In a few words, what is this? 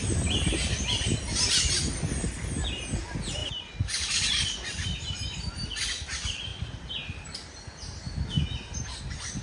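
bird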